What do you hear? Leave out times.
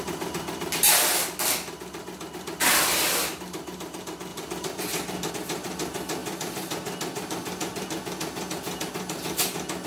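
CNY E900 computerized embroidery machine stitching with a fast, steady needle rhythm.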